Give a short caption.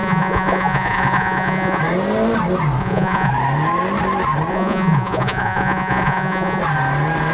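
A drift car being driven sideways through a run of corners.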